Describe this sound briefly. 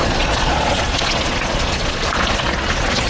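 Wooden spoon stirring egg noodles, ground beef and a sour cream and Parmesan sauce in a hot enameled cast-iron Dutch oven. Under a steady sizzle, the spoon gives scattered light clicks and scrapes against the pot.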